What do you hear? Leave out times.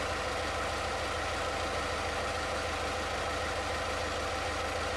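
Pickup truck's rebuilt engine idling steadily.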